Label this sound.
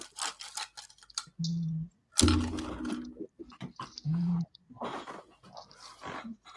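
snoring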